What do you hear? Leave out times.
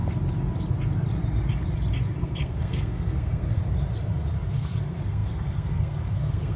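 Outdoor ambience: a steady low rumble with many faint, short, high chirps of small birds scattered through it. The greater coucal makes no call.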